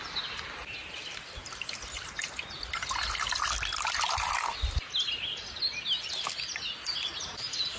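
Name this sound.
birds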